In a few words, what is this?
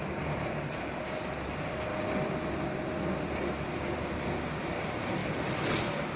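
brake tester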